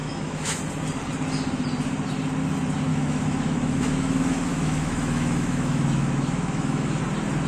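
A motor vehicle engine running steadily, its low hum growing a little louder about a second in, with a faint click or two.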